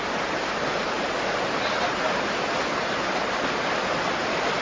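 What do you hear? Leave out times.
Steady rushing of a fast-flowing river, an even hiss.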